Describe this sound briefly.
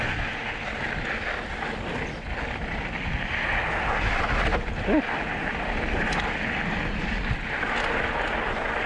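Mountain bike riding over dry dirt and rocky singletrack: tyres crunching on the trail under a steady rush of wind on the microphone, with occasional knocks as the bike goes over rocks.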